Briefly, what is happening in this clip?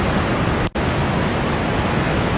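River water rushing through rapids and over boulders in a narrow canyon: a steady, unbroken rush.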